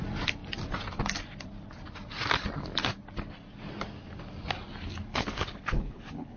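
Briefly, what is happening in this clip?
Adhesive vinyl advertising sticker being peeled by hand off a car's painted body, with scattered crackles and clicks, over a steady low vehicle rumble.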